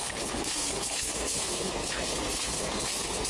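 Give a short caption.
Footsteps of a person walking on wet lake ice: steady crunching and scuffing over a constant hiss.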